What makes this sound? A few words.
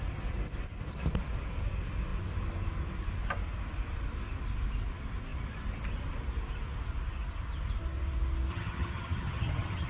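squeak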